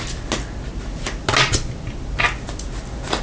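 Tarot cards being handled in the hand: a handful of soft, separate taps and flicks, the sharpest just before one and a half seconds in.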